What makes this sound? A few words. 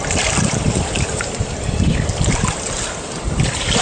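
waves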